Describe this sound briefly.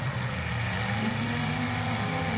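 Several demolition derby cars' V8 engines running at once, revving up and down in overlapping pitches.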